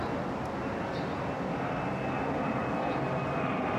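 Airplane flying overhead, its steady engine drone slowly growing louder.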